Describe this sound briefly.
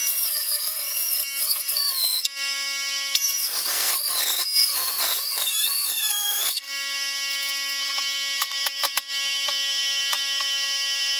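Handheld air tool whining at high speed on the steel subframe.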